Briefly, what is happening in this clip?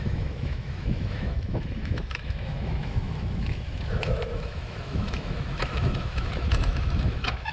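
Wind buffeting the microphone while a cyclocross bike rides fast over bumpy dirt, with a steady low rumble of tyres on the ground and scattered sharp clicks and rattles from the bike.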